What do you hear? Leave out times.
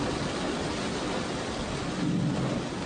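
Steady rain with thunder rumbling several times.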